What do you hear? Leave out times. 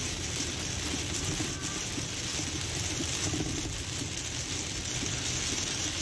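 Car driving through heavy rain, heard from inside the cabin: a steady road and engine rumble with the hiss of rain and spray on the windscreen.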